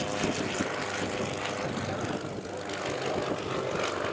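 Engines of two single-engine propeller aerobatic planes flying overhead in formation, a steady engine sound that eases slightly about halfway through.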